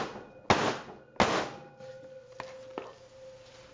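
Wooden loaf mold full of thick hot process soap banged down on a stainless steel table three times, each a sharp thunk about two thirds of a second apart, to settle the unpourable soap into the mold. A couple of lighter knocks follow, with a faint ringing tone lingering.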